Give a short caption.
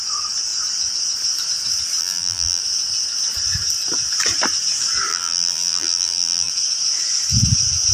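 Steady, high-pitched insect chorus.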